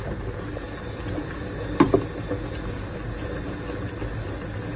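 Steady low rumble of a gas burner heating a pot of creamy green sauce as it comes back to a simmer, with a wooden spoon stirring and a single knock about one and a half seconds in.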